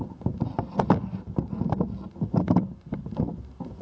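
Handling noise from a camera on a pole as it is swung over a roof: irregular clicks, knocks and rubbing from the pole and mount, with some wind on the microphone.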